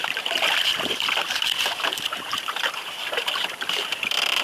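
Water lapping and splashing against the side of a small drifting boat, with scattered clicks and knocks and a louder burst of noise near the end.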